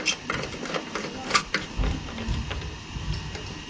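Allen key turning a bolt into a motorcycle tank ring: a string of small metal clicks and scrapes, with a few dull low knocks in the second half.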